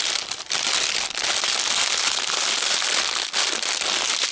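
A clear plastic bag stuffed with small packets of diamond painting drills crinkling and rustling as it is handled and lifted away. The crinkling stops near the end.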